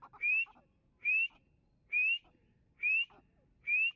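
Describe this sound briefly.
Grey francolin (teetar) calling.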